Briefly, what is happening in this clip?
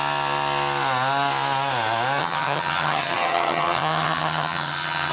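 Husqvarna chainsaw revving to full throttle while cutting pecan limbs.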